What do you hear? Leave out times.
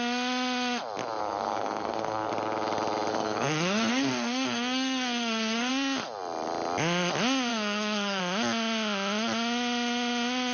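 Chainsaw on a rail-guided chainsaw mill ripping a slab along an oak log, its two-stroke engine running at full throttle under load.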